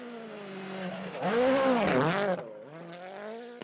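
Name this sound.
rally car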